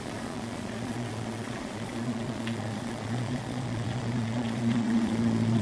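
A steady low motor hum that gets louder in the second half, over a hiss of running water.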